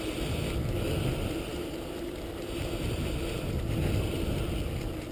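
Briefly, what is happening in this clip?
Steady rumble of a dog-drawn mushing rig's wheels rolling over a gravel road behind a running team, with wind buffeting the microphone.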